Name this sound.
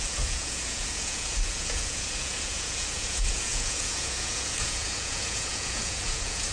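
frying pan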